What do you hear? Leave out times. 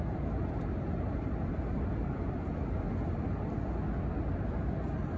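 Steady cabin noise of an Airbus A320neo in cruise flight: a constant deep rush of engine and airflow noise.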